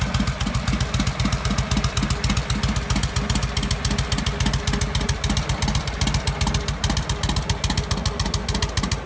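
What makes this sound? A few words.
motorcycle engine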